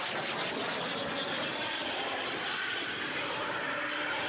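Steady jet engine noise from Aero L-39 Albatros jet trainers flying a formation display, with a faint whine over it.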